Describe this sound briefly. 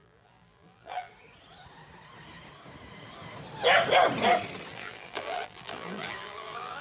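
Bedlington Terriers barking in several bursts while a brushless RC car's electric motor whines, rising and falling in pitch as it speeds up and slows across the lawn.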